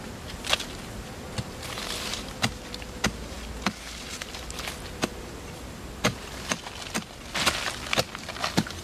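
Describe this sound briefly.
A wooden digging stick jabbing and levering into dry, sandy soil.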